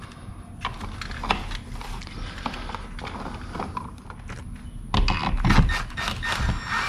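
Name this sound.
cordless drill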